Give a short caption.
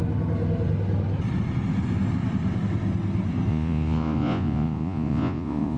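Drift car engines running loud as the cars roll slowly past, revving up and down several times.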